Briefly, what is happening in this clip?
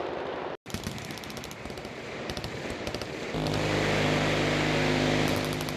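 Many machine guns firing at once in rapid, overlapping bursts.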